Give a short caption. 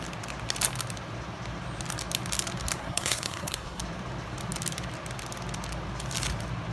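A clear plastic bag crinkling and crackling as hands handle the paper blending stumps inside it.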